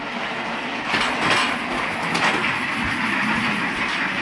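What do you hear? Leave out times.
Metal clothes rail on casters being wheeled across the floor.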